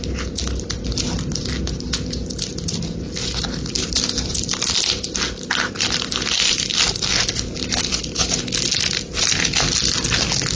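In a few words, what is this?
candy wrapper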